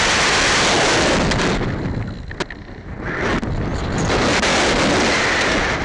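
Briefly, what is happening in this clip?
Loud rushing wind and airflow noise buffeting the microphone of a keychain camera riding on a flying RC sailplane. It surges and eases, with a few brief lulls.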